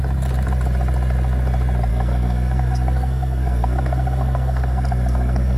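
Komatsu D21P small crawler bulldozer's diesel engine running steadily with a low throb while it pushes dirt with its blade, over a light rattle of its steel tracks.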